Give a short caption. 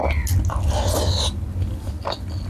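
Close-up chewing of a hand-fed mouthful of rice and fried okra, with many short sharp mouth clicks and a steady low hum underneath.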